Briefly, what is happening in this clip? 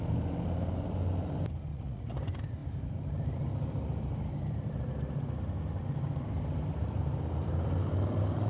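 Harley-Davidson V-twin motorcycle engines running steadily while the bikes wait in traffic and ride along a city street.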